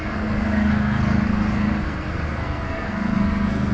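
Motor vehicle engines running, a low drone that swells about half a second in and again near the end, over a steady traffic hiss.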